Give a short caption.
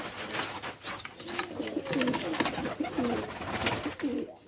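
Domestic pigeons of the Turkish dolapçı tumbler breed cooing again and again in a small loft. A few brief louder noise bursts break in among the coos.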